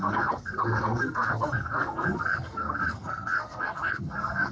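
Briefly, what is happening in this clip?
Chukar partridges calling in rapid, repeated clucking notes.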